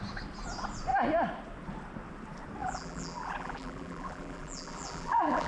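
Turkeys gobbling: two short warbling calls, one about a second in and another near the end.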